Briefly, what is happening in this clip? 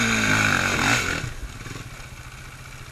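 Dirt bike engine revving under load on a steep, loose dirt climb.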